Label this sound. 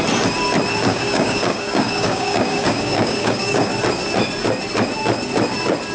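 treadmill footsteps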